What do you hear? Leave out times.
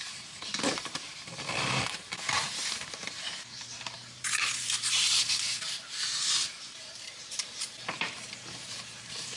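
Ribbon and a cookie gift box being handled while the box is wrapped: scattered rustling, rubbing and light taps.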